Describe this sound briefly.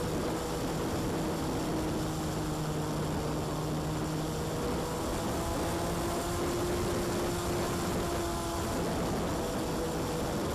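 Scratch-built radio-controlled airplane's motor and propeller running steadily, heard from on board the plane in flight, with a constant rushing noise underneath. The drone holds a steady pitch that wavers slightly up and down.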